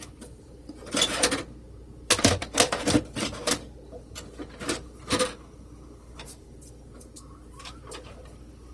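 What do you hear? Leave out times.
VHS deck of a Toshiba TV/VCR combination being stopped, ejecting a cassette and taking it back in: a few separate clicks.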